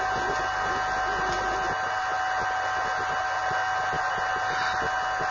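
Steady hum and hiss with a constant high whine, the noise of a worn old video sound track; the low rumble beneath it drops away about one and a half seconds in.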